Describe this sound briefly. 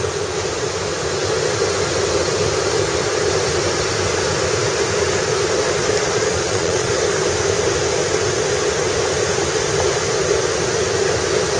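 Steady rushing noise with no breaks or distinct events.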